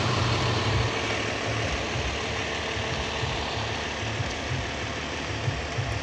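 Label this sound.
truck engine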